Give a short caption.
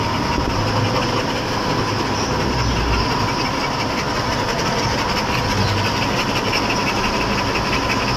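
A Rottweiler panting, over a steady background hiss with a faint high steady tone.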